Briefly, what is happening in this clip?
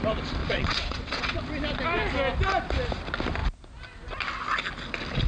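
Voices of street hockey players and onlookers calling and shouting across the rink.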